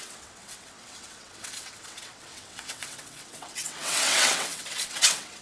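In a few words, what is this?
stretch wrap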